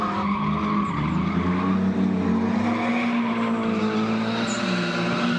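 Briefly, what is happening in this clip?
Chevrolet Silverado pickup drifting, its engine held at high revs and tires squealing continuously.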